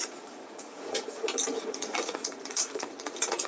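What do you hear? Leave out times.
Plastic shroud panels of an exercise bike being handled and fitted into place, with irregular clicks, knocks and light rattles of plastic parts and metal tools.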